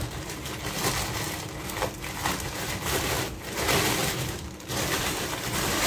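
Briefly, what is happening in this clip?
Plastic courier mailer bag crinkling and rustling in uneven bursts as it is torn open and its contents are pulled out.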